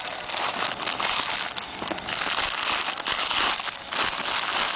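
Cardboard box being opened, then a thin clear plastic bag crinkling and rustling in the hands as the lens hood inside it is handled, busiest from about halfway through.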